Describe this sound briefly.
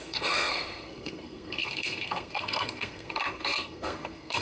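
Irregular light clicks and taps of small plastic toy figures being handled and set down on a tabletop.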